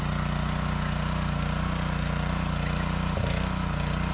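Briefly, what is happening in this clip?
Small petrol rotavator (garden tiller) engine running steadily as its tines churn up soil.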